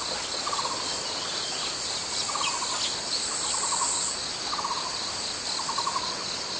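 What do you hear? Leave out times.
Taiwan barbet calling.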